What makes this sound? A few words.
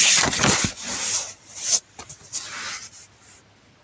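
book page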